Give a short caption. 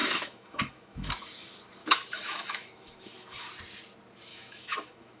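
Paper envelope rustling and scraping in several short bursts as it is opened and handled.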